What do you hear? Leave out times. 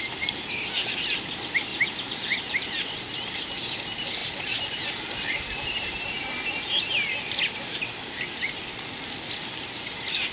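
Small wild birds chirping and calling in many short notes, over a steady high-pitched drone.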